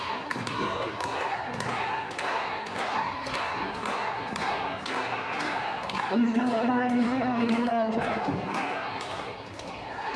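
Wrestling crowd in a hall shouting and calling out over a run of sharp thuds. Near the end one voice holds a long call for about two seconds.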